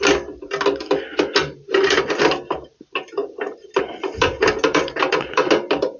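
Many quick metal clicks and knocks from a Riello oil burner's nozzle-and-electrode assembly being handled and slid back into the burner housing, worked into place by hand.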